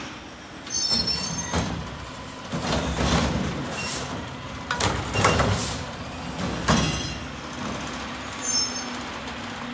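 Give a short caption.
Mack LR garbage truck working a Curotto Can arm: the diesel engine and hydraulics running while carts are grabbed and dumped, with repeated clanks and bangs and a few short sharp hisses of air.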